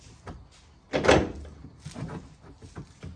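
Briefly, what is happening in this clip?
Metal clunks and clicks of a front strut assembly being pushed up into a pickup's strut tower, and of its top nuts being started by hand on the studs. A few louder knocks come first.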